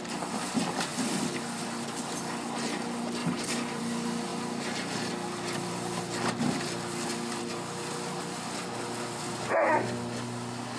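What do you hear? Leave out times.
Alaskan Malamute splashing and mouthing at water in a plastic kiddy pool, with irregular splashes throughout.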